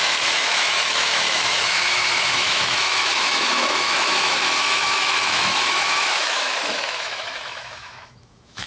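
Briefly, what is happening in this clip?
Corded reciprocating saw with an 8-inch wood and demolition blade cutting through thick shrub roots in the soil, its motor running at a steady high whine. It cuts in three runs.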